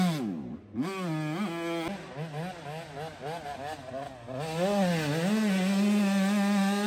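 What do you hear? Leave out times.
Motocross bike engine revving hard at high revs.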